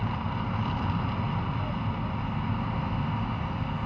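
Steady low rumble from the Mirage Volcano attraction's eruption effects, easing slightly as the eruption dies down.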